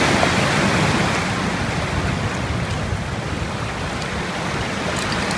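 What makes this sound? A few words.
ocean waves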